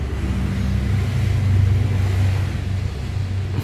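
Road traffic outside: a passing vehicle's low rumble swells to a peak near the middle and then fades.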